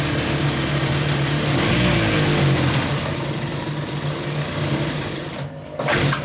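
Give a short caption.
Juki DDL-5550 industrial lockstitch sewing machine running steadily and stitching through cloth, its motor humming, with the thread tension set so it sews cleanly without breaking the thread.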